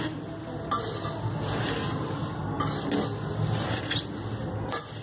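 Metal spoon stirring dry puffed rice in an aluminium pot: a steady dry rustle of the grains, with a few sharp clinks of the spoon against the pot's side.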